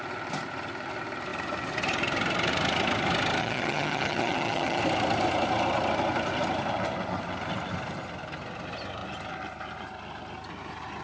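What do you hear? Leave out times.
Sonalika DI 745 tractor's diesel engine running steadily as it drives a rear-mounted rotavator tilling the soil. It grows louder and quieter a few times as the tractor moves nearer and farther away.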